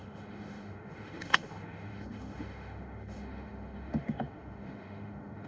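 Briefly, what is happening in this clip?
Steady low hum of a boat motor running.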